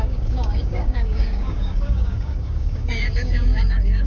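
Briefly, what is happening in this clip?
Steady low rumble of a moving bus, engine and road noise heard from inside the passenger cabin.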